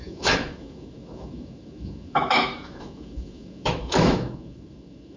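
Whirlpool over-the-range microwave door opened with a click, a bowl set inside with a brief clatter, then the door pushed shut with a loud thunk about three and a half seconds in.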